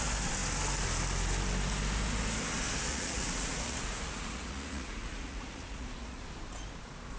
Montreal: Duluth and St. Urbain - Duluth and St. Urbain
Standing on the corner